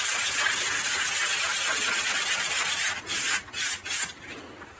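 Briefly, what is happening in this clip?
Hand-sanding a thin wood veneer deck coated with hardened CA glue: quick back-and-forth strokes of sandpaper.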